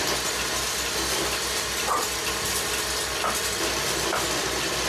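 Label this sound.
wood lathe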